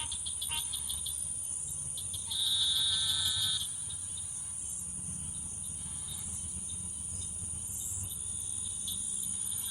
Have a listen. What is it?
Sound effects > Animals
Frogs - Various; Medium Pond Ambience at Dusk
In this recording from an LG Stylus 2022, three types of frogs can be heard calling, including the American green tree and northern cricket frogs, as well as the eastern narrow-mouth toad.
croak, frogs, amphibian, wetland, croaking, bog